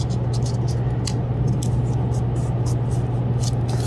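Construction paper being folded and creased back by hand: a few faint crinkles and taps over a steady low hum.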